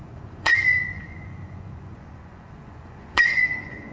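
Metal baseball bat striking the ball twice, about two and a half seconds apart: each hit a sharp ping with a short ringing tone.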